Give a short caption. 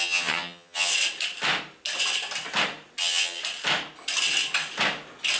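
Wooden hand loom weaving.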